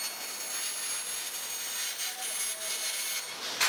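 Laser pipe cutting machine cutting structural steel: a steady hiss from the cutting head, with thin high whines that stop a little over three seconds in. Near the end there is a short, loud burst.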